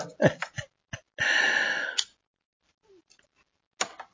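A man's long breathy exhale, blowing out a puff after drawing on something he is smoking, preceded by a few short clicks and mouth noises. A single short click follows near the end.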